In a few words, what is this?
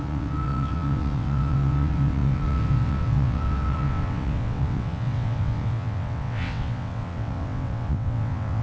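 reversing vehicle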